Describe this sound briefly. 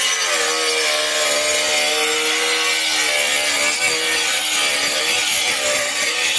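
Milwaukee angle grinder cutting through a clay roof tile, running steadily under load, its whine wavering as the disc bites into the tile.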